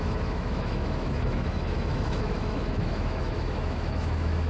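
City street traffic with buses: a steady low engine hum under a constant wash of road noise.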